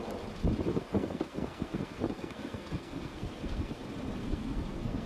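Low rumble of a jet airliner's engines, with an uneven crackle over the first couple of seconds, mixed with wind buffeting on the microphone.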